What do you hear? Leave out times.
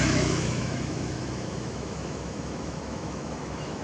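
Motor vehicle traffic on a road.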